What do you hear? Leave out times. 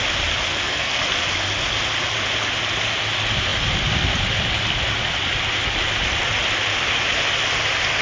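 Swollen, flood-high river rushing beneath the bridge.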